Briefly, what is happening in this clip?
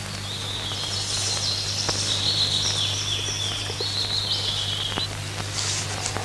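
Songbirds singing in woodland, short high chirping phrases repeated over and over, over a steady low hum.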